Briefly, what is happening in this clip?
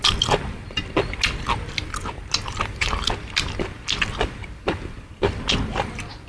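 A man chewing a mouthful of goat offal close to the microphone: irregular wet smacks and crunchy clicks of chewing.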